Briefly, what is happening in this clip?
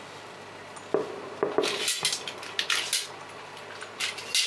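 Aerial firework shells bursting.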